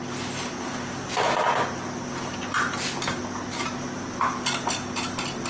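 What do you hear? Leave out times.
Screwdriver clicking and scraping as the screws holding the heat sink of a Dell OptiPlex 745 desktop are driven in, with scattered metallic clinks and taps from the heat sink and case.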